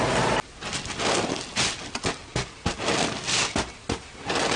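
A hand pressing and patting a hard-filled pillow, the filling shifting with a run of sharp clicks and crunchy rustles. The pillow is stiff, "a bag of rocks".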